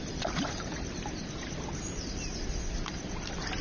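Water splashing and lapping at the surface as a hooked fish, a carp, thrashes close to the bank, with a few small sharp splashes over a steady wash.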